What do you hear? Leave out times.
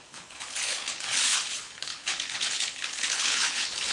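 Newspaper being crumpled and scrunched by hand around small dog treats, a loud crinkling rustle that comes and goes in uneven spells.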